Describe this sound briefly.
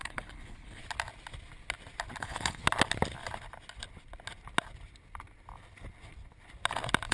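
Mountain bike clattering and rattling as it is ridden fast over a bumpy dirt singletrack, tyres rumbling on the dirt.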